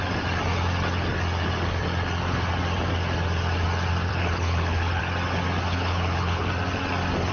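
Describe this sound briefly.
Long-tail boat's engine, a repurposed car or truck engine, running steadily with a deep, even drone.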